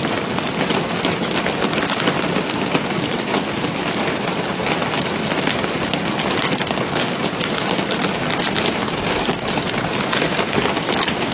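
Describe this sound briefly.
Soft, steady rain patter against a window, mixed with a wood fire crackling, with scattered sharper pops.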